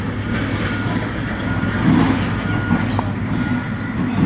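Heavy earthmoving machinery's diesel engine running steadily as a low rumble, with a faint high beep repeating about once a second.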